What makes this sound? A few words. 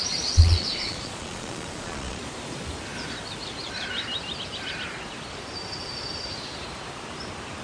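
crow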